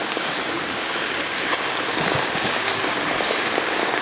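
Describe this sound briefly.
Drumstick (moringa) leaves sizzling and crackling in a hot aluminium pot over a wood fire, a steady hiss that slowly grows louder.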